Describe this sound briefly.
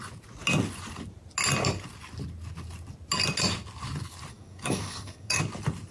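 Metal spoon clinking and scraping against a glass bowl while tossing sliced apples with sugar.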